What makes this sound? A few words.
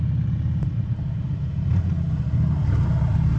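car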